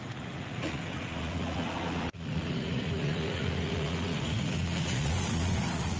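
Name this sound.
vehicle engine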